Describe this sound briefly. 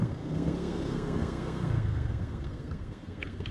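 Motor scooter engine running at low speed as it rolls in to park.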